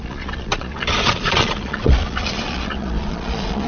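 A person chewing a bite of burger with closed-mouth clicks and smacks, a few short rustles about a second in, and a dull thump just after two seconds.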